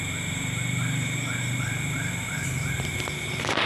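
Night insect chorus: several steady high-pitched trills, with a short chirp repeating about three times a second and a low steady hum underneath. A brief loud burst of noise comes near the end.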